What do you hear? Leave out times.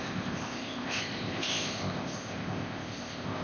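Double-stack intermodal container train rolling past at a crossing: a loud, steady rumble of well cars on the rails, with high screeches from the wheels coming and going.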